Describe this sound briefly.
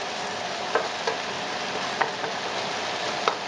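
Cabbage and carrots frying in a nonstick pan, a steady sizzling hiss. A wooden spatula stirs and clatters against the pan.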